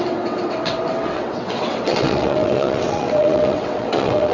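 Saikyo Line electric commuter train running on elevated track, heard from the cab: a steady running noise with faint humming tones, broken by two sharp clunks about two seconds apart, the second the louder.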